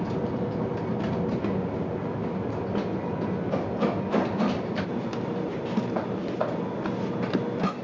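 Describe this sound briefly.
Bakery workroom noise.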